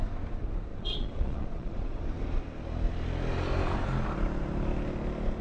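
Benelli TRK 502X motorcycle's parallel-twin engine running steadily while riding, mixed with road noise.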